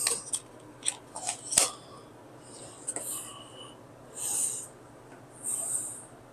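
A few sharp clicks of plastic as true wireless earbuds are taken from their charging case and fitted into the ears, then a series of soft, hissy breaths through the nose, about one a second.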